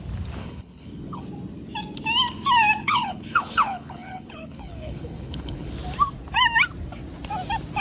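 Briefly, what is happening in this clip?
A small dog whining and whimpering in high, wavering cries that rise and fall in pitch, in two bouts.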